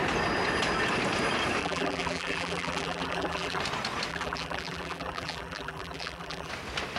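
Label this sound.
steam train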